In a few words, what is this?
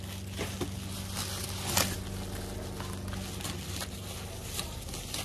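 bubble wrap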